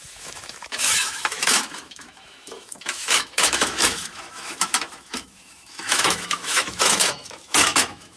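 Loose sheet-metal headlight panel on a stripped motorhome front being lifted and set back in place: a string of sharp knocks and clanks with scraping in between, the loudest about one and a half seconds in and again about seven and a half seconds in.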